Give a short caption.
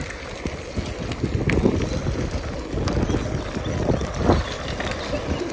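Bicycle rolling over a rough paved path, its frame and handlebars rattling and knocking irregularly over a steady low rumble from the tyres.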